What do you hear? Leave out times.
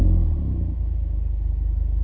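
Mazda 6 with an aftermarket cat-back exhaust, parked and free-revving from idle. First a string of short blips to about 2,000 rpm.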